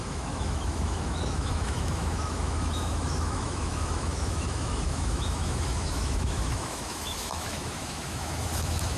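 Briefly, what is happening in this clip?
Outdoor ambience: a steady low rumble under a faint hiss.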